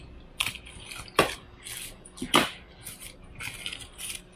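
Thin plastic shipping bag crinkling and rustling in a string of short bursts, a few sharper than the rest, as it is torn open and pulled back off a small cardboard box.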